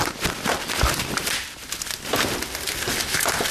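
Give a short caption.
Handling noise of hands working among the engine bay's hoses and wiring.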